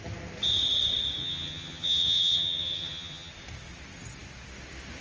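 Referee's whistle blown twice in a volleyball game: a long, steady shrill blast followed almost at once by a shorter, louder one, ringing in a large hall.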